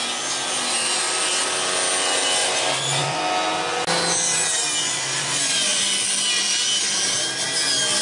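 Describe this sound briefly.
Table saw ripping wooden boards along its fence: the motor's running tone sags and recovers as the blade bites into each board, over a steady hiss of cutting. The sound breaks off abruptly and resumes several times.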